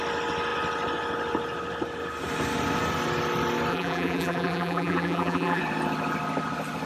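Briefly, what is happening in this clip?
Volvo 360 tracked excavator's diesel engine running steadily while the boom and bucket work.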